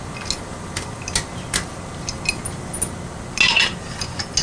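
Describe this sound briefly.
Scattered metal clicks and clinks as a pressure regulator and a 1 lb propane cylinder are handled and the cylinder is screwed onto the regulator of a Coleman propane camp stove.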